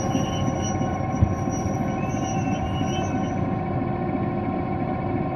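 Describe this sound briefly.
LDH1250 diesel-hydraulic shunting locomotive running on the adjacent track.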